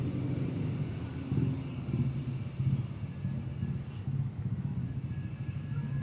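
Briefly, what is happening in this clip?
A steady low rumble like a motor running nearby, with a faint thin high tone held above it.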